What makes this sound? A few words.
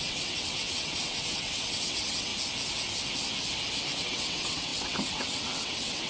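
insects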